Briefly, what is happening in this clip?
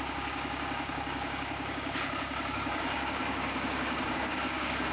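Diesel engine of a 1983 ex-Army Unimog U1700L truck running steadily at low revs.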